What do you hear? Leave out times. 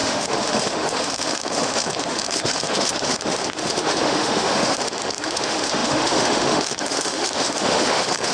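Strong wind buffeting the microphone of a camera on a motorcycle riding at freeway speed in rain: a loud, steady rushing noise that swells and dips in gusts, with no clear engine note.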